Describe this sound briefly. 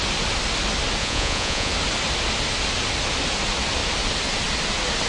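Steady rushing of Multnomah Falls' water.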